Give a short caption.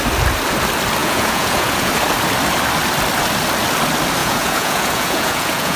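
Small mountain stream running over rocks: a steady rush of water.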